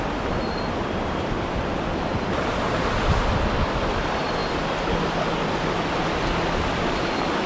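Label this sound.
creek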